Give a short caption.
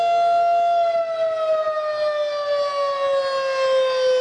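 Federal Signal 2001-DC twelve-port rotating civil defense siren sounding loudly.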